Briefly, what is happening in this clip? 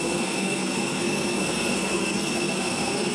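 Steady jet turbine whine from the Airbus A320's auxiliary power unit running while the aircraft sits at the stand, a constant hiss with a high steady tone.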